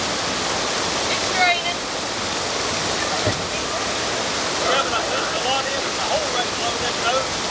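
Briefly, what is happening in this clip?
Steady rush of a river pouring over a low rock ledge into whitewater.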